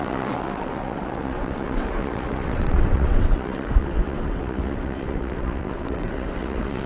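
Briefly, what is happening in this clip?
Budd R32 subway trains running on elevated steel track: a steady rumble of wheels on rail with light clacking.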